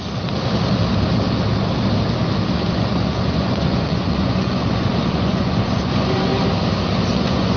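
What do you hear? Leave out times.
Diesel engines of FAW dump trucks idling steadily.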